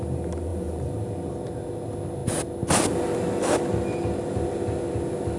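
CNC router spindle running with a steady hum while its conical V-bit mills a Greek key groove along the edge of a board. A little under halfway through come three short, loud bursts of noise, the middle one the loudest.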